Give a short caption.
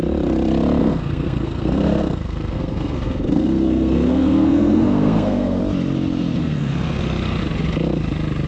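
Dirt bike engine revving up and down over and over as it is ridden, its pitch rising and falling with the throttle. Occasional short knocks and rattles are heard along with it.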